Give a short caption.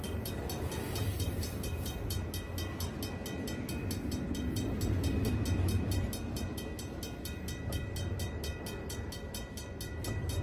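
Double-stack intermodal freight train rolling past: TTX well cars loaded with shipping containers, with a steady rumble of steel wheels on rail that swells and eases as the cars go by.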